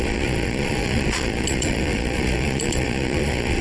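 Steady room noise with a low hum, like a running fan, and a few faint short clicks about one and a half seconds in and again near three seconds.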